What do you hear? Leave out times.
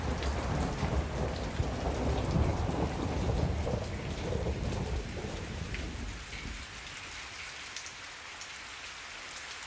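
Steady rain falling throughout.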